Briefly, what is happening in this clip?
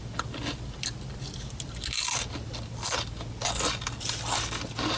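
Sun Chips being bitten and chewed close to the microphone: a few loud crunches, with softer crunchy chewing between them.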